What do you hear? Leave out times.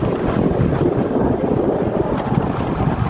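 A vehicle engine running steadily, with wind noise on the microphone.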